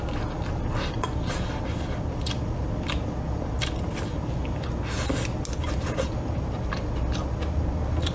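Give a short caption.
A person chewing food close to the microphone, with many short sharp crunching clicks scattered through it. The food is a crunchy, crisp mouthful.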